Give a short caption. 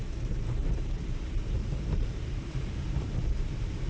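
Car interior noise while driving in heavy rain: a steady low rumble of the engine and tyres on the wet road, with rain hitting the car and occasional sharp ticks.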